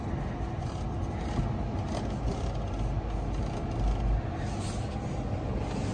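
Steady, low-level noise inside a car cabin, most likely the climate control fan blowing through the dashboard vents, with a faint low hum underneath.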